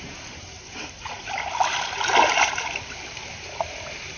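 Shallow muddy pond water sloshing and splashing as hands grope through it for fish, swelling for a second or so in the middle.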